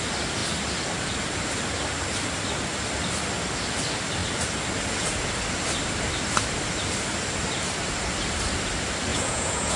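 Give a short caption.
Steady outdoor background ambience.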